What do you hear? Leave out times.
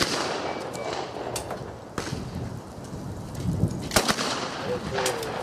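Shotgun shots at a 5-stand sporting clays range, fired one at a time at irregular intervals, each with a short echo.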